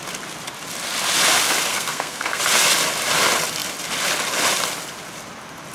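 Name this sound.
palm leaves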